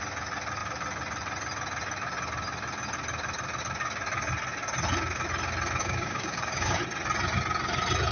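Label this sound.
tractor engine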